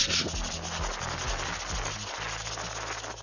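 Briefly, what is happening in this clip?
Sandpaper rubbed by hand in rapid back-and-forth strokes over the rough textured coating of a gate pillar.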